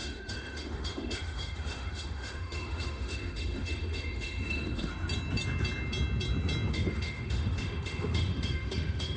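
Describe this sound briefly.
Freight train tank cars rolling past close by.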